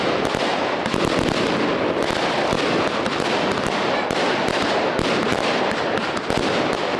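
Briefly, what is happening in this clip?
Fireworks display in full barrage: a dense, continuous run of bangs and crackling bursts.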